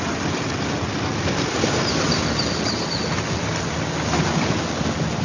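Wind buffeting the microphone over choppy water lapping and splashing against the rocks of a seawall.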